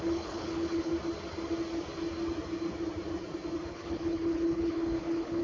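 Twin-engine widebody jet airliner running on its landing roll just after touchdown: a loud, steady engine noise with a constant droning hum under it.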